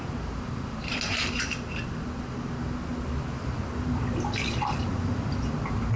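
A wine bottle being opened with a quick run of small crackling clicks about half a second in, then wine poured from the bottle into a wine glass, with short liquid glugs and drips in the second half.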